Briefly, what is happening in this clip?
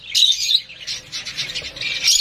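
Young hand-reared lovebird chick squawking and chirping over and over in short, sharp calls, the begging calls of a chick waiting to be fed.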